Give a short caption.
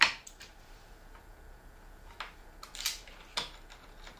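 Irregular light clicks and knocks of plywood and aluminium parts being handled and set down on a workbench.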